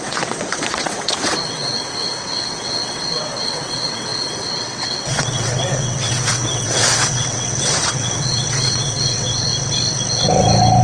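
Night insects chirping in a steady pulsing rhythm, about three or four chirps a second. A low steady drone comes in under them and grows louder near the end.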